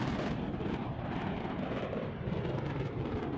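F-16 fighter jet flying past, its engine a loud, dense rumbling roar with crackling through it.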